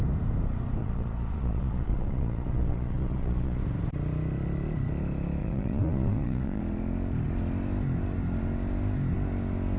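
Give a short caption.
Dirt bike engine running steadily while the bike is held in a long wheelie, the revs rising and dipping as the throttle is worked.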